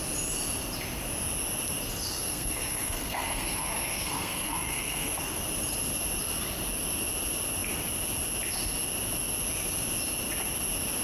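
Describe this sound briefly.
Forest ambience.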